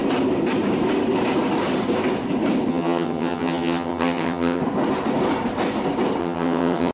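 Passenger train running along the rails: a steady, loud rumble with wheels clattering over the track. The sound cuts out for an instant near the end.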